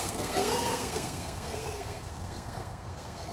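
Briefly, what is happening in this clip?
Traxxas UDR RC truck's brushless motor whining in short rising-and-falling sweeps as the throttle is blipped.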